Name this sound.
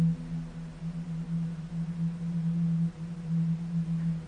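music drone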